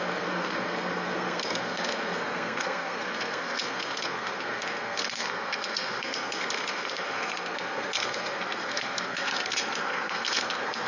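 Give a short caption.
Hard plastic clicking, tapping and rubbing as a Robots in Disguise Optimus Prime action figure is handled and its joints are worked.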